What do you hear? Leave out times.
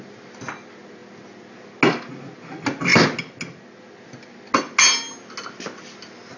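Metal clanks and knocks as a snowmobile clutch is set onto a steel clutch service tool and the tool's lever arm is pulled down over it. The knocks are scattered.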